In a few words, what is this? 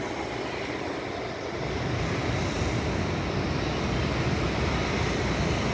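traffic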